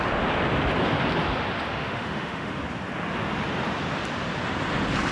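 Surf on a sandy beach with wind on the microphone: a steady rushing that swells about half a second in and again near the end.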